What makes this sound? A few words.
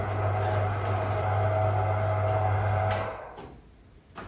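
hum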